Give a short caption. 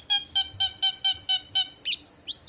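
Javan myna (jalak kebo) calling.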